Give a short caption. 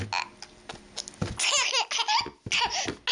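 Toddler laughing: a string of short, high-pitched bursts of giggling with brief pauses between.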